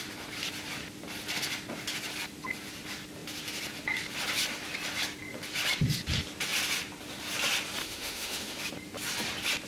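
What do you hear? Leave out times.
A paintbrush scrubbing paint across a board in quick, repeated scratchy strokes, with a few short light clinks in between and a faint steady hum underneath.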